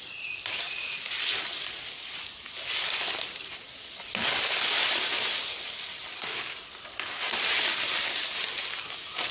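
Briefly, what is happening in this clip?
A steady high-pitched insect drone, with rustling and scattered sharp clicks over it.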